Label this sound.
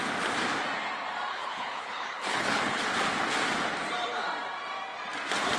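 crowd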